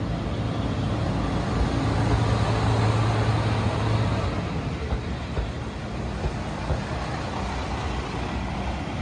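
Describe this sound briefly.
Two-car diesel railcar (Shimabara Railway KiHa 2550 series) pulling slowly along the platform, its diesel engine running under power with a steady low drone.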